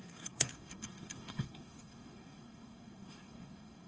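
Nickels clicking against each other as fingers pick a coin out of a laid-out roll on a cloth mat: a few light metallic clicks in the first second and a half, the loudest about half a second in.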